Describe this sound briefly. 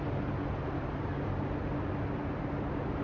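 Building rooftop city ambience: a steady low hum under a constant wash of distant traffic noise.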